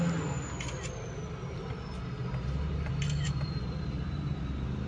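Vehicle engine and tyre noise heard from inside the cabin while driving slowly. The low engine note drops about half a second in and picks up again about three seconds in, with a few faint clicks.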